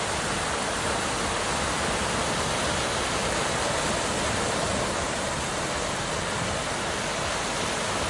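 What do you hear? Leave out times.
Water rushing over a small rocky creek cascade, a steady even rush.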